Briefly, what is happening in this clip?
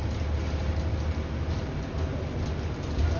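Steady low drone of a 2000 Neoplan AN440A transit bus under way, its Cummins ISM diesel engine and road noise heard from inside the cabin, with scattered light rattles throughout.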